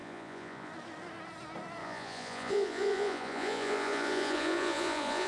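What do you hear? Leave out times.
Small engines of radio-controlled tunnel-hull model racing boats whining on the water, more than one pitch at once.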